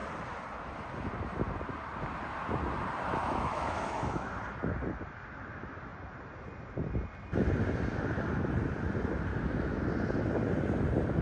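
Aircraft engine noise with wind buffeting the microphone. About seven and a half seconds in it cuts abruptly to louder, steadier engine noise.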